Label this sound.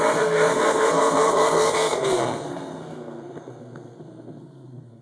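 car engine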